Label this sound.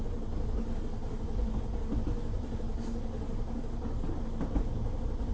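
steam train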